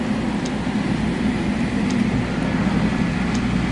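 Steady hum and whir of a powered-up desktop CO2 laser cutter and its water chiller, with cooling fans and the coolant pump running.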